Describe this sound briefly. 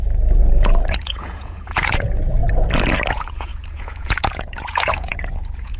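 Sea water sloshing and splashing over a camera held at the surface.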